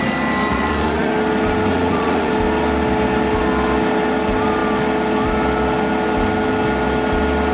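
Hydraulic excavator's diesel engine running steadily, heard from inside its cab, with a steady whine joining about a second in.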